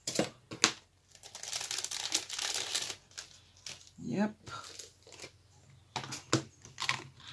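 Scattered light clicks and rustles of paper and small craft items being handled, with quiet gaps between them.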